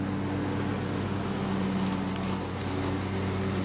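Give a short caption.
Husqvarna YTH22V46 lawn tractor's V-twin engine running steadily under load as its mower deck cuts through tall ferns and brush. Scattered sharp snaps and cracks of sticks hit by the blades.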